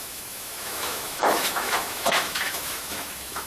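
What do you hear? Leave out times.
Irregular footsteps scuffing and crunching on a gritty, debris-covered concrete floor inside a small concrete bunker room.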